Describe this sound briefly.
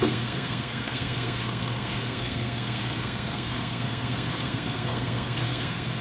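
Food sizzling steadily in a frying pan over a low, steady hum.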